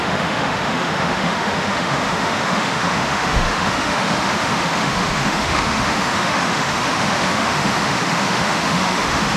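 Small forest waterfall cascading over rocks into a stream: a steady, even rush of water.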